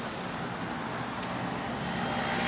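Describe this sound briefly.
City road traffic.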